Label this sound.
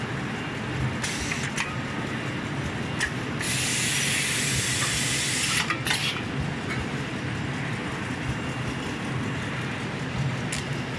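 packing machine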